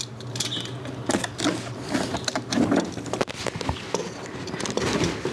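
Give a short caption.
A cardboard toy box being cut and opened by hand: a metal blade scraping along the packing tape, with irregular rustling, scraping and knocking of the cardboard flaps.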